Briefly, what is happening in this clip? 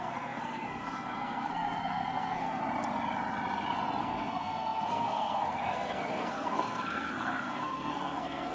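Electric motors and geared drivetrains of radio-controlled scale crawler trucks whining as they crawl over dirt and rocks, the pitch rising and falling with the throttle, several lines of pitch at once.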